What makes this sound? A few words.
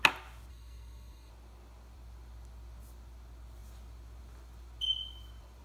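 lighter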